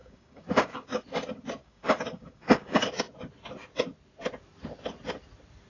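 Small open-end spanner clicking and knocking against a chrome fitting as it is tightened in short turns onto a hemp-sealed threaded port: a quick, irregular series of metallic clicks that stops about a second before the end.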